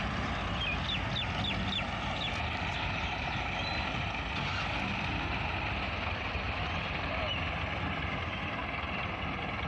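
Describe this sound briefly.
MTZ-50 front-loader tractor's diesel engine running hard under load as it works the bucket.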